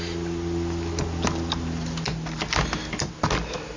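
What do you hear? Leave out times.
Slime being kneaded and squished by hand in a glass dish, giving irregular sharp clicks and pops.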